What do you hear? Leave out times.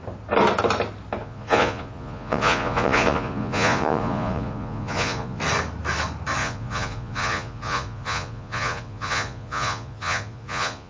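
Socket ratchet wrench working a bolt in the engine bay: a few uneven ratcheting strokes and scrapes first.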